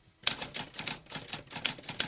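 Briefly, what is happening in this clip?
Typewriter typing.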